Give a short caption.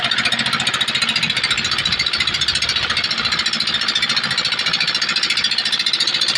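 A boat's engine running steadily under way, with a fast, even beat.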